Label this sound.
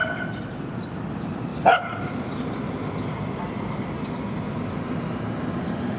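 dog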